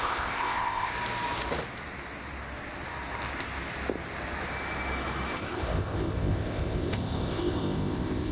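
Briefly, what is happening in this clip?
Ganz UV electric tram running along street track and into a depot: steady running noise of the motors and wheels on the rails, with brief thin high tones now and then, amid street traffic noise.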